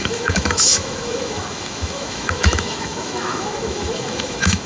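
A few scattered clicks of a computer keyboard and mouse, with a small cluster in the first second, two more near the middle and the loudest about four and a half seconds in.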